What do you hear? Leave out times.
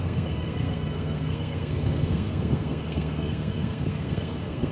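A JCB backhoe loader's diesel engine running steadily, heard from its cab.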